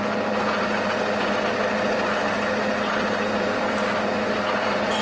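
Myford lathe running at slow speed with an offset, out-of-balance cast iron wheel in the four-jaw chuck while it is centre drilled: a steady motor and spindle hum. Near the end the sound changes abruptly and a steady high whine joins as the lathe runs on.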